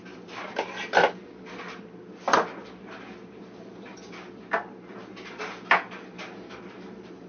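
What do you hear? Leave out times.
Screwdriver and small steel parts clicking, tapping and clinking against the underside of a 1914 Singer 127 sewing machine as its bottom mechanism is put back together. There is a string of light clicks.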